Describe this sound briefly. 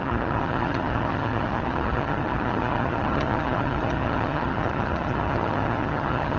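Steady road and engine noise heard from inside a car cruising at an even speed.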